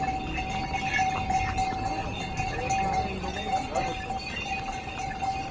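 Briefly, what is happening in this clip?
Pony hooves clopping on a stone trail, with a steady high ringing tone throughout and faint voices.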